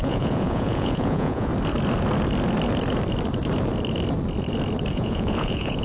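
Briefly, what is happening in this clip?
Loud, steady rush of wind over the onboard camera microphone of a Multiplex Cularis model glider in flight, with a faint high whine that comes and goes.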